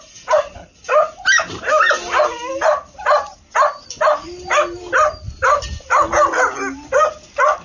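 A young dog barking over and over at the mesh of a shelter kennel, about two barks a second without a break. Between the barks there is a lower drawn-out whine.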